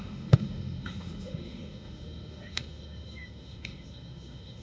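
Crickets chirring steadily, with one sharp thud of a football being kicked about half a second in and two fainter kicks later on.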